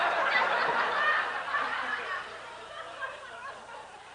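Audience laughing, loudest at the start and dying away over the next few seconds.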